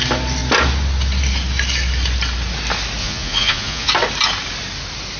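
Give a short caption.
Split wooden kindling sticks being laid by hand over a small fire in a metal fire stand: scattered light wooden knocks and clatter, with a few sharper clicks.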